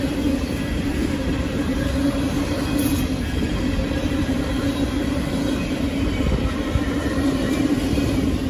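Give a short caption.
Freight train of container flatcars rolling past close by: a steady rumble of steel wheels on the rails with a constant low drone over it.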